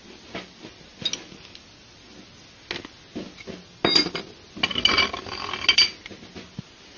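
Metal clinks and scraping as an old bench vise's handle and screw are worked loose and slid out of its front jaw: a sharp clank about four seconds in, a second of metal-on-metal scraping and rattling, then another loud clank about six seconds in.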